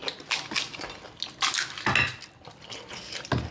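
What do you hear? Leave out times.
Spoons and fingers clinking against ceramic bowls as fuchka (pani puri) are dipped and filled with sour water: irregular sharp clicks with small liquid splashes and dripping.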